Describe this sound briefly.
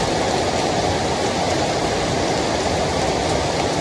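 Heavy rain falling steadily on a wet street, grass and leaves, a dense even hiss without a break.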